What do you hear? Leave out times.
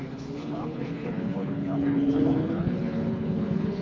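Engines of several racing pickup trucks running on the circuit.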